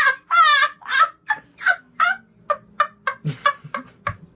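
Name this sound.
laughter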